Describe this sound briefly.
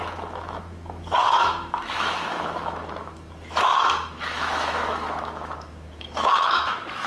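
Homemade jar-and-balloon pump with a marble valve, worked by hand.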